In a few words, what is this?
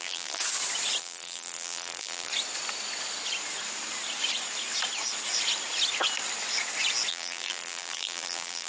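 fishing cast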